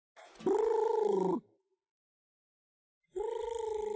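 Telephone ringback tone heard twice, each ring a steady pulsing tone lasting a little over a second with about two seconds of silence between: the call is ringing at the other end before it is answered.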